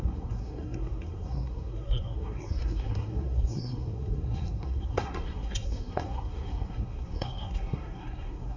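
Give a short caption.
Birds chirping in many short calls over a steady low rumble.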